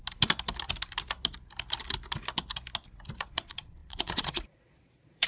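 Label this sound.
keyboard typing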